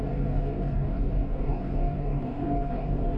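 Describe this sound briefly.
Tractor engine running at a steady speed, an even drone with no change in pitch or level.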